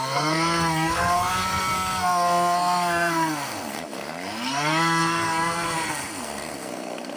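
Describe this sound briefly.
Stihl chainsaw revved up and down over and over.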